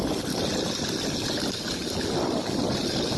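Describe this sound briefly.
Spiny lobsters sizzling in hot oil in a frying pan over a wood fire, a steady frying hiss.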